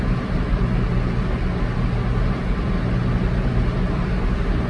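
Steady low hum with an even hiss behind it: room background noise, unchanging throughout.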